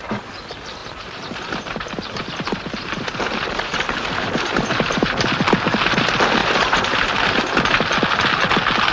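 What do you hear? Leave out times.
Horse-drawn carriage clattering: a dense, rapid rattle of hooves and wheels that grows louder.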